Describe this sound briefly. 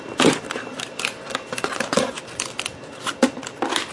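Die-cut cardboard kit pieces being pressed out of their sheet by hand: an irregular string of sharp clicks and snaps as the card tabs break.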